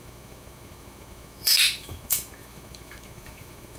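Dog-training clicker clicked: two sharp clicks about half a second apart, marking the dog's hold of the dumbbell in its mouth.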